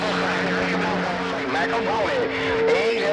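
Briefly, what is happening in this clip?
CB radio receiver tuned to 27.285 MHz on the 11-metre band, with several distant stations talking over each other, garbled and hard to make out, under static and steady whistle tones.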